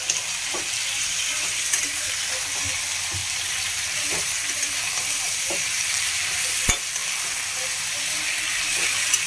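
Eggplant pieces sizzling as they fry in oil in a steel kadhai, with a metal spatula scraping and clinking against the pan as they are stirred. A sharp knock of the spatula on the pan comes about seven seconds in.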